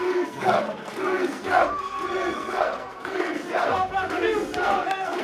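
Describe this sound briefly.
Concert crowd shouting and cheering, many voices at once.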